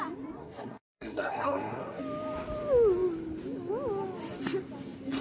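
High-pitched, drawn-out vocal calls: a note held for over a second that then slides down in pitch about two and a half seconds in, followed by shorter rising and falling calls, over a steady low hum.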